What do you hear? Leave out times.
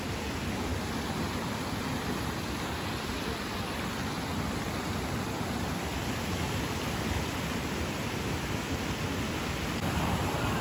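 Hot-spring water rushing steadily over travertine terraces.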